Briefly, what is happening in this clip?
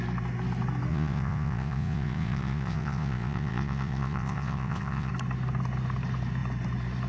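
Diesel engine of earthmoving machinery running steadily.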